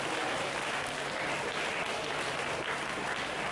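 Audience applauding, a steady dense clapping that thins slightly near the end.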